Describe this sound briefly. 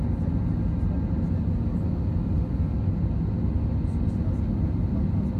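Steady cabin noise of an Airbus A320-family airliner in the climb after takeoff: engine and airflow noise, heavy in the low end with a faint steady hum, unchanging throughout.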